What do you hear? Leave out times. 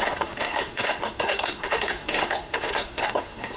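Quick, irregular light clicks and taps of metal on metal as the small parallel fence of a Proxxon drill stand is shifted in the slot of its metal base and its clamping knob worked.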